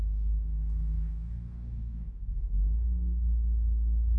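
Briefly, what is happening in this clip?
Jeep Wrangler TJ engine and exhaust as it drives, a low rumble that rises and falls with the throttle several times.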